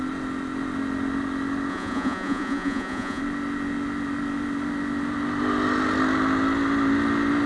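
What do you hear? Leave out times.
Honda CB150R's single-cylinder engine running steadily at cruising speed, heard from the bike itself.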